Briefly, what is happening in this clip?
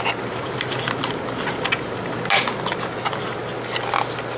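Small wooden picture frame being handled and taken apart: scattered light clicks, taps and rustles of the clear plastic pane, backing board and photo being lifted out and fitted back.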